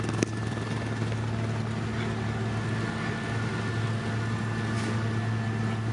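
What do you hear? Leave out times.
Heavy diesel road-paving machinery running steadily: a low, even drone with no revving.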